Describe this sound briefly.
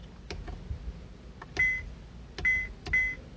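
CASKA CA 3631 car head unit giving short, high key-confirmation beeps as its controls are pressed, six beeps of the same pitch in all.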